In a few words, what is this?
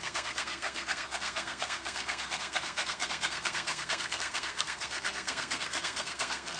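scrubbing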